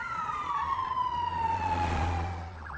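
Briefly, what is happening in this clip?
Police car siren.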